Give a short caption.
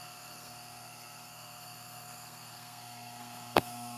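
Electric toy-train transformer and powered track humming steadily.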